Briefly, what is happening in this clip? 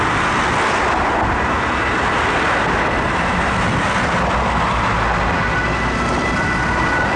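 German two-tone emergency siren (Martinshorn) on a fire brigade VW Amarok bomb-disposal vehicle, stepping back and forth between two pitches over dense city traffic noise.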